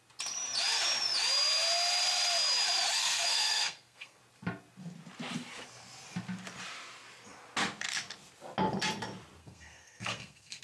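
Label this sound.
drill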